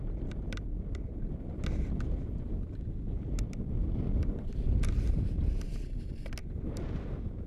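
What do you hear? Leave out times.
Airflow buffeting the camera microphone during a paraglider flight: a loud, rough wind rumble that rises and falls, with scattered light clicks.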